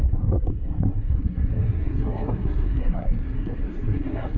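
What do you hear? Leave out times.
An engine runs steadily in the background with a low hum.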